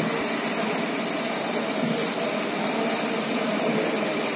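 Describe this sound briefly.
Paddle mixer running steadily, its motor-driven paddle shaft churning dry powder in a stainless-steel trough, with a constant high-pitched whine.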